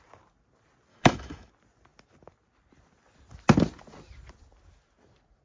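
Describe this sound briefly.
An old sofa's frame being broken up by hard blows.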